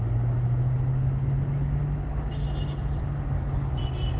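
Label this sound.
diesel train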